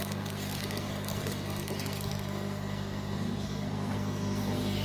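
Steady low electrical hum of an aquarium pump running.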